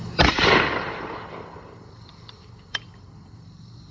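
A single shot from a black-powder muzzleloader shotgun fired at a clay target, a sharp report that echoes away over about a second. A faint click follows about three seconds in.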